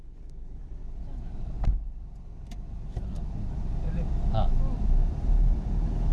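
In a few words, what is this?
car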